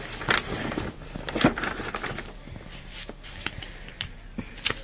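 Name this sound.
paper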